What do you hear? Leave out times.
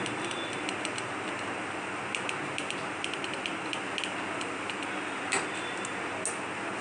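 Small sharp clicks and taps of metal tweezers and a soldering iron against a mobile phone's circuit board and display flex cable. They come at irregular moments.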